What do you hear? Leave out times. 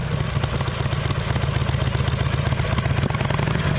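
2007 Harley-Davidson Sportster's air-cooled V-twin idling through its chrome exhaust and revved several times.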